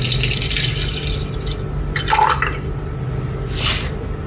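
Alcohol poured from a glass measuring cylinder into a glass beaker: a faint thin trickle for about two seconds, then a few separate drips as the cylinder empties.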